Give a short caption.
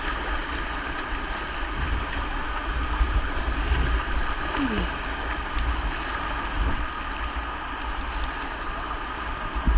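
River Derwent in very high water rushing steadily around the canoe, with a low wind rumble on the microphone.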